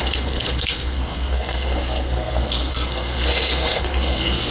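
Metal spoon scraping and clinking in a bowl of puffed wheat cereal and milk, with two sharp clinks about a second and three seconds in, then soft crunchy chewing of the sweetened puffed wheat cereal.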